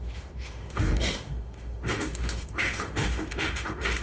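Origami paper being folded and creased by hand, with short crinkling rustles and clicks. There is a dull thump about a second in, and more crisp creases near the end.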